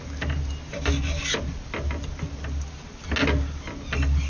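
A knife cutting raw wrasse fillet into nugget-sized pieces on a plate, the blade scraping against the plate in irregular strokes, with dull low knocks.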